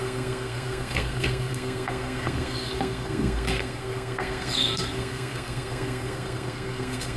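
Hot frying oil crackling faintly, with scattered light pops and clicks from a metal skimmer scraping the pan as fried samosas are lifted out, over a steady low hum.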